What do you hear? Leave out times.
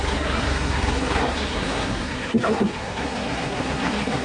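Birds chirping over a quiet background.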